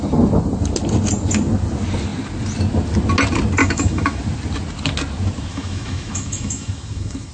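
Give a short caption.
Gloved hands lifting a compressed coil spring, spring compressors clamped on, off a front shock absorber strut: rustling, scraping handling noise with scattered metal clicks.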